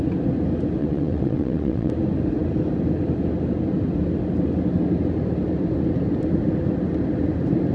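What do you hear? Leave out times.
Steady cabin noise of a jet airliner in flight, heard from a window seat beside the engine: an even jet drone and rush of air with a low hum, unchanging throughout, as the aircraft descends on approach to land.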